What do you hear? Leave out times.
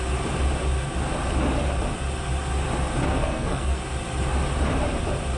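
Mazak Integrex mill-turn machine shape-broaching the square hardy hole in an anvil.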